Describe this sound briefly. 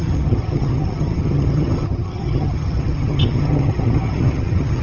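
Bajaj Pulsar 220F's single-cylinder engine pulling hard through the gears.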